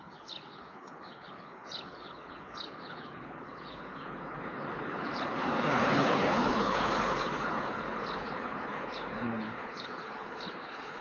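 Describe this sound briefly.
Small birds chirping rapidly.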